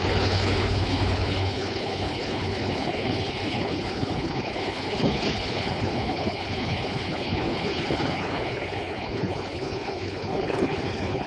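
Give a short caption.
Airbus A330's twin jet engines running at taxi power as the airliner taxis toward the runway: a steady whine over a broad rush of engine noise.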